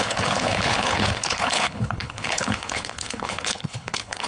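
Plastic bag of dry puppy food crinkling as it is handled and cut open with scissors: an irregular run of crackly rustles and snips.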